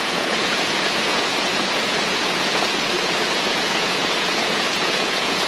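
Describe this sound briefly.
Steady rush of heavy tropical rain on rainforest foliage together with a swollen, flooding creek running.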